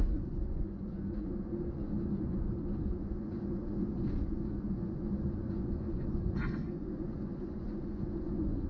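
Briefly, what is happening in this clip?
Steady low rumble of a vehicle being driven along a road, with engine and road noise.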